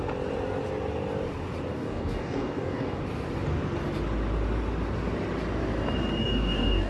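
Cars driving by on a street, engine and tyre noise swelling to its loudest about five and a half to six and a half seconds in. A brief thin high tone sounds near the end.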